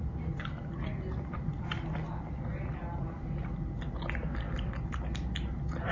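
A person chewing a jelly bean close to the microphone: faint mouth sounds with scattered small wet clicks. A brief burst of voice or laughter comes in near the end.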